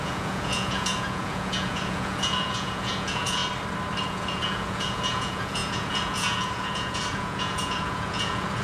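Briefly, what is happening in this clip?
Potato-handling machinery running steadily, with a continual irregular clatter of potatoes and stones knocking on its conveyors.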